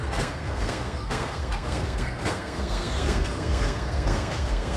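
Fairground kiddie ride running: a steady mechanical rumble with clacks about once a second.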